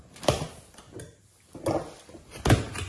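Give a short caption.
Cardboard box being cut and opened on a wooden table.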